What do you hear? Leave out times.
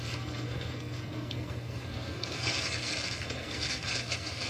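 Handheld camcorder audio.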